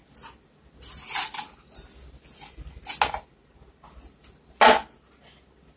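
Glass cups on a ceramic plate being handled and moved: a few faint rustles and soft knocks, then one sharp click about four and a half seconds in.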